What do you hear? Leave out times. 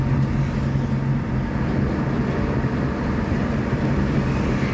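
Steady engine and road noise of a moving road vehicle, running at cruising speed along a highway. It has a low hum and a few brief swells of higher hiss.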